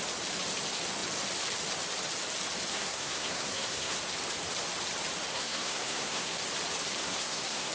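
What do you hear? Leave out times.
Heavy rain pouring onto standing water and wet pavement.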